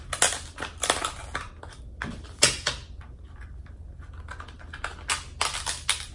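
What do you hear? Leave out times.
King crab leg shell being snipped with kitchen shears and cracked open by hand.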